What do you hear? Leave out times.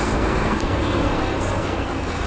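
Motorcycle engine running steadily at full throttle while riding, over road and wind rush. The engine runs smoothly with no extra noise.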